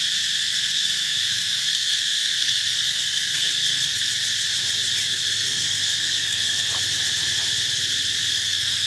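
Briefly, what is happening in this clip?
Steady, high-pitched chorus of insects droning without a break.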